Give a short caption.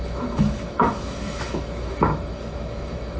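Baklava dough being thrown onto a marble slab while it is opened into sheets.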